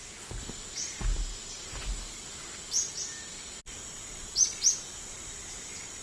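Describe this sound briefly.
Outdoor wildlife ambience: a steady high-pitched insect drone.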